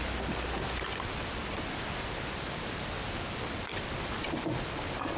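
Steady low hiss with a few short clicks and taps, the loudest about four seconds in, like the noise of a handheld camera being moved about.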